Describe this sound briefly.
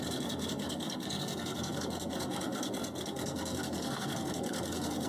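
Chevrolet 3/4-ton pickup engines idling steadily as one truck creeps forward to take up the slack in a tow chain.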